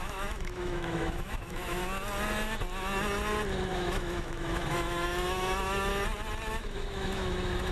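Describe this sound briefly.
Two-stroke engine of a KZ gearbox racing kart at racing pace, heard onboard. Its pitch climbs and drops over and over as the driver shifts through the gears and brakes for corners.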